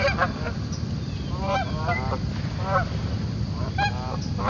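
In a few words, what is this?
goose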